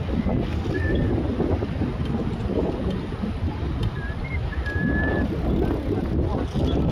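Wind buffeting the microphone of a camera carried on a moving bicycle, an uneven low rumble, with a few faint short high whistles in the first half.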